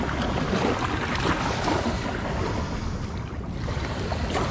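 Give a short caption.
Steady wind noise on the microphone, with rustling and small handling sounds as a barbel is unhooked from a mesh landing net on dry grass.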